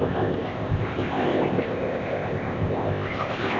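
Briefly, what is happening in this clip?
Shallow sea water washing and splashing around people wading in the surf, with wind buffeting the microphone.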